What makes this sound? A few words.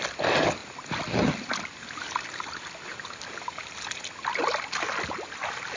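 water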